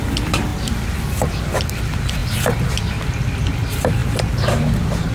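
Chef's knife slicing green tomatoes on a wooden chopping board, the blade knocking on the wood in uneven single cuts, with two louder knocks about two and a half and three and a half seconds in.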